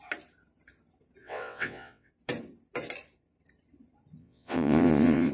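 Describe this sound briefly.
A metal spoon clicks and scrapes against a plate, with chewing between the clicks.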